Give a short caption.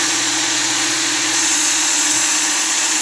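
Work Sharp knife and tool sharpener's electric belt motor running steadily, with the abrasive belt grinding the edge of an axe in stretches, which adds a harsher hiss over the motor's hum.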